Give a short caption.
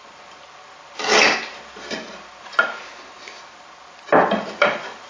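Marking knife scoring lines into wooden boards along a metal square. A quick run of ticks and scratches comes first.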